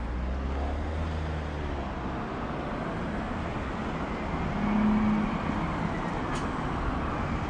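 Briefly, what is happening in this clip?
City road traffic going by, a steady wash of cars and engines.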